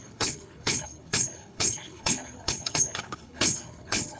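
Hand hammer striking a cold chisel held on leaf-spring steel over an anvil block, cutting the steel by hand. The sharp, ringing metal blows come about twice a second, with a brief run of lighter, uneven taps about three seconds in before the steady blows resume.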